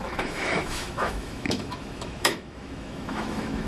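Shuffling and handling noises of someone moving about a small room, with a few light knocks and a sharp click about two and a half seconds in as a light switch is flipped on.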